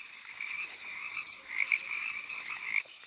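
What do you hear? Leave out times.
Frogs calling in rapid pulsed trills, several overlapping, over a steady high whine.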